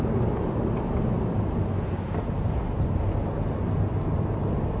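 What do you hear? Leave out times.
Car driving on a wet road, heard from inside: a steady engine drone under a low rumble and hiss of tyres on wet tarmac.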